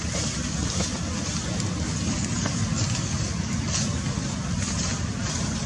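Steady low rumble and hiss of outdoor background noise, with a few faint clicks.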